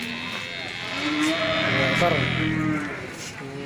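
A cow mooing: one long, low call starting about a second in and lasting about two seconds.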